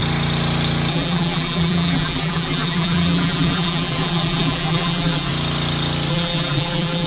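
Gas-engine pressure washer running steadily, its small engine droning with the hiss of the spray over the concrete. It cuts off suddenly near the end.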